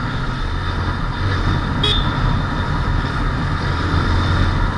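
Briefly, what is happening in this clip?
Small motorcycle engine running under way, with steady wind and road noise.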